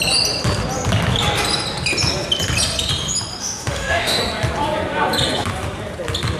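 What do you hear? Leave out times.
Basketball game on a hardwood gym floor: the ball being dribbled and bounced, short high sneaker squeaks, and players and spectators calling out indistinctly, all echoing in the hall.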